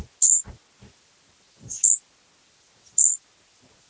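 Computer mouse buttons clicking: a few faint, sharp clicks spread over about three seconds, each with a soft low tap under it.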